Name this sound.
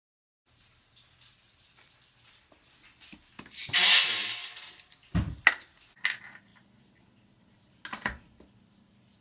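pouring beads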